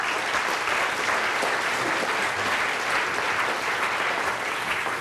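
Audience applauding steadily, a large lecture-hall crowd clapping at the end of a talk.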